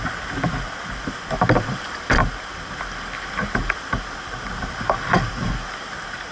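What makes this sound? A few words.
canoe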